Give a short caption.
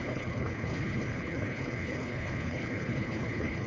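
Steady flight-deck noise of a CRJ700 on approach, a constant rush of airflow and engine hum.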